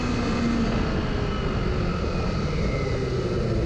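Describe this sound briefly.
Kawasaki Ninja ZX25R's 250 cc inline-four engine on the move through an aftermarket exhaust with its dB killer fitted.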